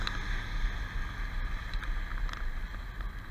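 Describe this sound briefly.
Steady wet hiss of rain and water on wet pavement, with scattered light ticks and a low rumble of wind on the microphone.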